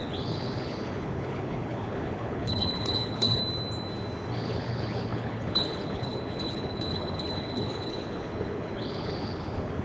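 High metallic chime, struck three times in quick succession about three seconds in and then about six more times from halfway through, each strike ringing on at one high pitch.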